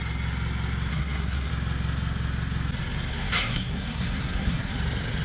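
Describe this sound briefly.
Mitsubishi Montero Sport turbodiesel with its muffler deleted, running through a straight pipe to a Borla tip.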